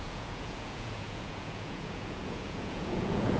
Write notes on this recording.
Trens, cotxes i aigua sota el pont. Trains, cars and water under the bridge. Trenes, coches y agua debajo del puente.